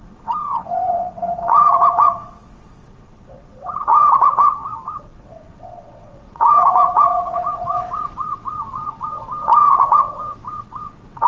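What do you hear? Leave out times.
Zebra dove (perkutut) cooing.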